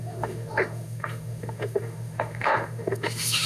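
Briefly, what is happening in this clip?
A child whispering and making short mouth clicks and smacks into a toy microphone, over a steady low electrical hum.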